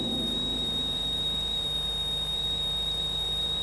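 Steady high-pitched electrical whine over a low mains hum: noise in the sound system or recording.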